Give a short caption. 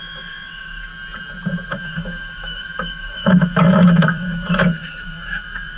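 Small fishing boat sitting on calm water: water lapping against the hull.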